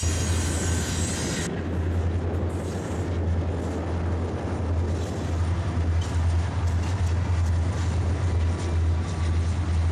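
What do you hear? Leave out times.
A GE wide-cab diesel locomotive approaches and passes close by.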